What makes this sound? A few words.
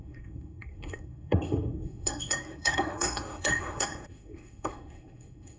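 spoon and mug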